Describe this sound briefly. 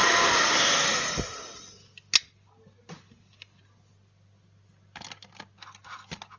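Zippo rechargeable dual plasma arc lighter insert firing.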